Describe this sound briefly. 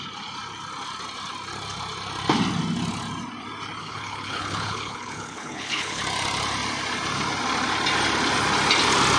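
Massey Ferguson 241 DI tractor's three-cylinder diesel running under load as it tows a small round baler through straw.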